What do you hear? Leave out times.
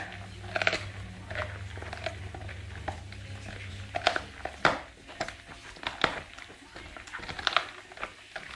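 American Pit Bull Terrier gnawing and crunching a raw, meaty bone.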